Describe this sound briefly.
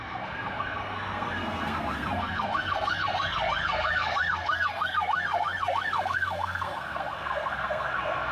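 Sirens of several fire engines on an emergency response, overlapping and switching between a fast yelp and slower wailing sweeps, with long rising and falling glides in between.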